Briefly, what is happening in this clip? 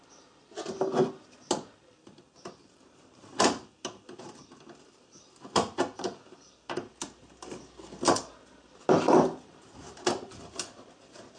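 Hand and tool handling at a welder's sheet-metal front panel while the nut on the control shaft is undone: scattered clicks, knocks and short scrapes of metal parts.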